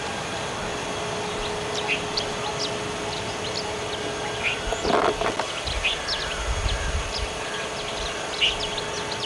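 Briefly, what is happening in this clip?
Dry-forest ambience: scattered short bird chirps over a faint steady hum.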